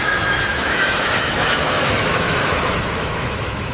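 Jet airliner flying past low, its engine noise a steady rush with a faint high whine that slowly fades away.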